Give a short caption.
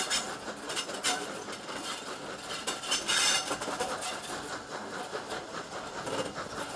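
GWR 0-6-0 pannier tank 4612 working a six-coach train away round a curve: the steam locomotive's quick, even exhaust beats with steam hiss, and the coaches' wheels clanking over rail joints.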